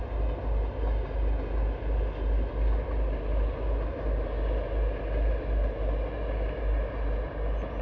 Manha ao pe do rio em Nagozelo do Douro. Mapa Sonoro do Rio Douro. Morning soundscape in Nagozelo do Douro, Portugal. Douro River Sound Map.